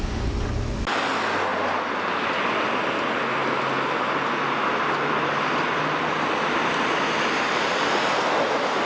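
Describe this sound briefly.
A tram rolls past with a heavy low rumble.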